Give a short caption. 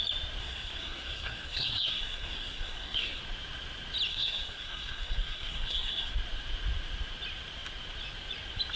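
Galahs calling.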